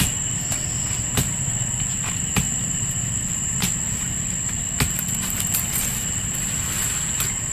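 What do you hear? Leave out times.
Insects calling in a steady high-pitched drone, with scattered snaps and crackles of twigs and dry leaves as a person pushes through undergrowth.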